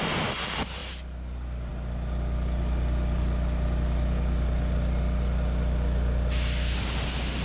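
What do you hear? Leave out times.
Air carbon arc gouging of a spring perch weld on a truck axle housing: a loud, steady hiss and crackle from the arc and compressed-air jet blowing out molten steel.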